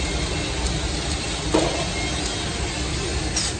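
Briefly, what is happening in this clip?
Automatic two-head drilling and threaded-insert machine running: a steady motor hum and rumble with sharp clicks of its pneumatic cylinders.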